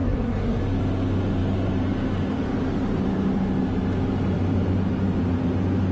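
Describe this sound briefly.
Steady cockpit drone of a Cessna Conquest I's twin turboprop engines and propellers in flight, a strong low hum with steady higher tones.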